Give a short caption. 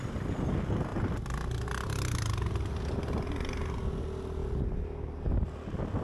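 Motor scooter engines running on the move.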